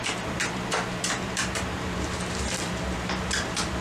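Blue homemade glue slime, made with shampoo, pressed and squished under the fingertips for a click test, giving about a dozen sharp little clicks and pops at irregular intervals.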